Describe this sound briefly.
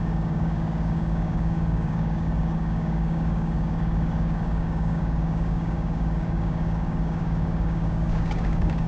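Steady drone of a loaded semi truck's diesel engine and road noise, heard from inside the cab while cruising downhill on the highway.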